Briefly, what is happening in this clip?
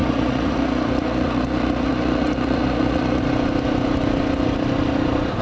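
Yamaha XT250's single-cylinder four-stroke engine running at a steady speed while riding.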